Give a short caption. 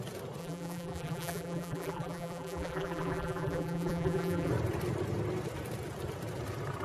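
Street traffic and road noise heard from a camera mounted on a moving bicycle.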